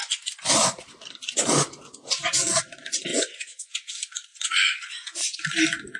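Close-up eating sounds: noodles being slurped and chewed, in noisy bursts about once a second with small clicks between.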